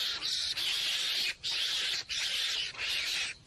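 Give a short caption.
Recorded mongoose (garangan) lure call used to attract mongooses.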